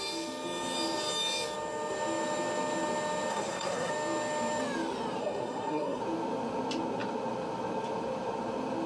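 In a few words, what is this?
table saw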